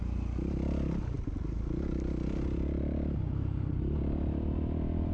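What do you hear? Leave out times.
Enduro motorcycle engine running under way off-road. Its revs rise and fall, with several brief drops where the throttle closes and picks up again.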